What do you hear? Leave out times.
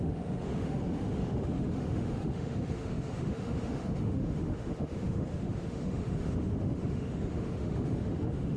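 Wind rushing over an action camera's microphone on a moving motorcycle, with the Yamaha Tracer 900's three-cylinder engine running steadily underneath at an even cruising speed.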